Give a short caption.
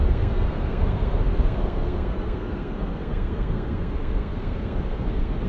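Waves breaking in the surf, a steady wash of noise, with wind rumbling on the microphone.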